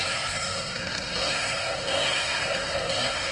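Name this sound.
chainsaw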